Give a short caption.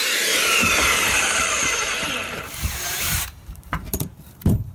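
Corded circular saw finishing a cut through a 2x4 and spinning down.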